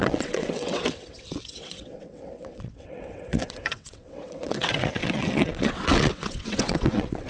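Crunching snow and knocks from handling a wooden ice-fishing tip-up at the hole while the line is taken in by hand, in scattered clusters that are busiest at the start and again in the last few seconds.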